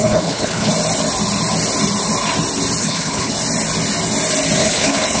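Kraft paper slitter rewinder machine running steadily: a continuous mechanical hum with a hiss over it as the slit paper rolls wind onto the shaft.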